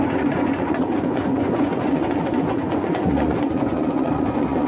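Loud, steady din of a packed crowd, with a fast clatter running through it.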